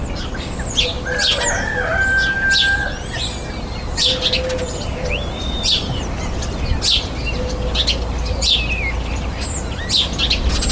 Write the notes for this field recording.
A bit windy but the ambience is there. Lots of starlings.